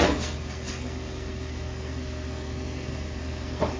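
Steady electrical hum of kitchen equipment, with a sharp knock against the steel pizza tray just after the start, a few lighter taps after it, and a smaller knock near the end.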